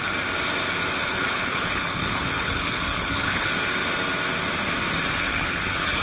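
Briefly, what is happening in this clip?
Fresh Breeze XCitor paratrike's engine and propeller running at a steady cruise setting in flight, an even drone with no change in throttle.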